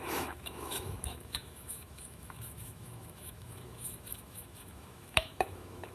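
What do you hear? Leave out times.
Lube being brushed onto the inside of a TH400 clutch drum: soft brushing with scattered light metallic taps and clicks as the applicator touches the steel drum.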